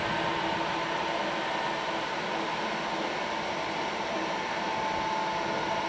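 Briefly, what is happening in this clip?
BLS Ae 4/4 electric locomotive standing with its cooling blowers and electrical equipment running: a steady fan noise with a few held hum tones.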